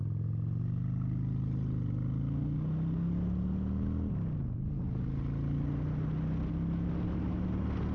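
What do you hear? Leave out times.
Honda Shadow cruiser's V-twin engine under way.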